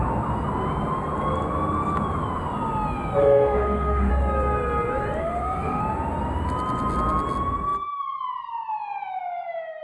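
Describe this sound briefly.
An emergency-vehicle siren wailing over a low engine rumble.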